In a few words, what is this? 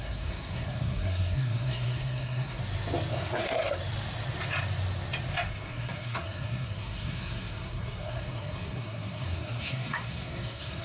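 hand tools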